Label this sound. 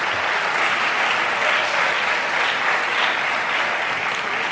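applause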